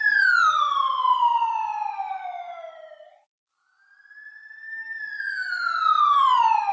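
A canine howling twice. Each long howl rises a little, then slides down in pitch and trails off hoarsely, with a short pause between the two.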